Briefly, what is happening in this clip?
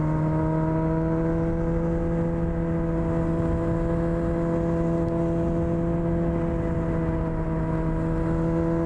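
Sport-touring motorcycle engine running at speed, heard from the bike with wind rush underneath.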